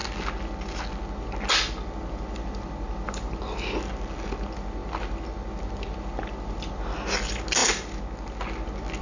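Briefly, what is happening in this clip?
Close-miked wet mouth sounds of biting and sucking the juicy flesh of a ripe East Indian mango, with scattered sharp wet smacks.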